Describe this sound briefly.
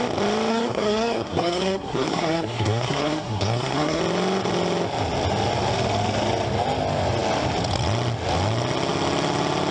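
Demolition derby car's engine running loud through open exhaust pipes standing up out of the hood, revved up and falling back over and over as the car drives and rams. Sharp knocks of collisions break in now and then.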